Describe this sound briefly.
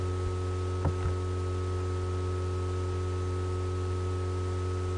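Steady electrical hum on the recording.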